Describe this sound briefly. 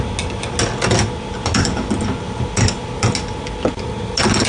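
K'nex ball machine running: plastic balls clicking and rattling along plastic tracks and parts.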